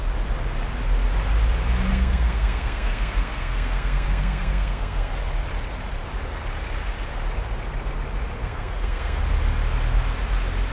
Innstraße, Innsbruck, Österreich - winter/schnee in st. nikolaus